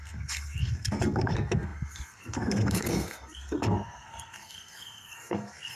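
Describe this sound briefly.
Steel pipe wrench knocking, rattling and scraping as it is clamped onto a plastic water-tank connector fitting and turned to tighten it. The sound is a run of irregular knocks and rattles.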